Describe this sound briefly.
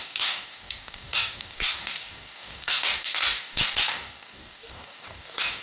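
Paintball markers firing.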